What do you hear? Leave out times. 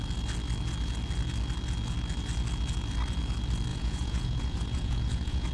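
Steady low rumble and hiss of a large hall's background noise, with a thin steady high whine and scattered faint clicks.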